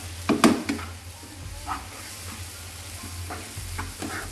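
Coarse-ground chili, shallot and garlic paste sizzling in oil in a nonstick wok while a spatula stirs and scrapes through it in irregular strokes, the loudest about half a second in. The paste is being sautéed until fragrant.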